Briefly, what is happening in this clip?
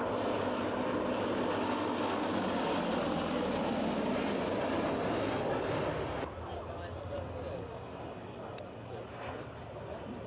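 Gloster Gladiator biplane's Bristol Mercury nine-cylinder radial engine running through a low flying display pass.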